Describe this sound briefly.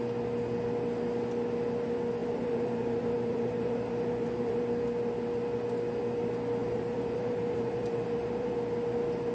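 Steady drone of running machinery and ventilation in a ship's machinery space, with a constant mid-pitched hum over an even rushing noise.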